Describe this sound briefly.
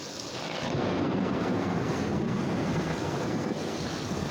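Heavy rain pouring steadily.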